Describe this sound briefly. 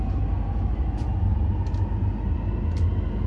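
MTR South Island Line S-Train running, heard from on board: a steady rumble of wheels on rail.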